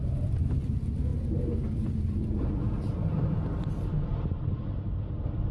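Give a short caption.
Car driving on a rain-soaked highway, heard from inside the cabin: a loud, steady low rumble of engine and tyres on the wet road.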